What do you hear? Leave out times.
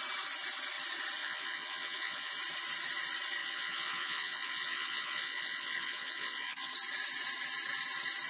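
Bandsaw resawing a thick walnut block.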